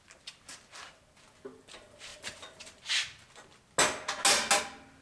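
Light knocks and rattles as a small metal-cutting bandsaw is handled and turned over on its steel stand, then a loud cluster of metal clanks with a short ring about four seconds in as the saw comes down.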